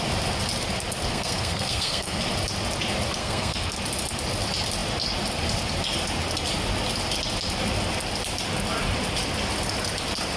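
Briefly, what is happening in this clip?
Rain falling steadily on a wet stone-tiled walkway: an even hiss dotted with many small drop ticks.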